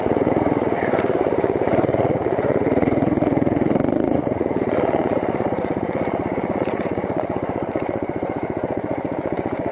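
Baja Warrior mini bike's small single-cylinder four-stroke engine running under throttle, revving up briefly about three and a half seconds in. It then drops back to a slower, even beat near idle as the bike slows down.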